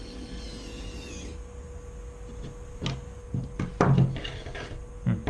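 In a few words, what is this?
electric screwdriver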